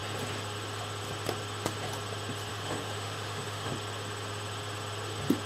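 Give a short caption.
Low steady electrical hum, like mains hum picked up by the recording, with about half a dozen faint short clicks and taps scattered through it.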